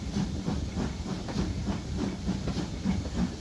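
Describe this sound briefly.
BR Standard Class 4 steam locomotive working a train at speed, its exhaust and the wheels on the rails giving a steady rhythmic beat.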